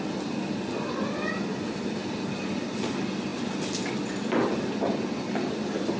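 Ragdoll kitten giving a faint, rising meow early on, with scattered sharp clicks and taps from the kittens' play on the tile floor, the loudest about four and a half seconds in.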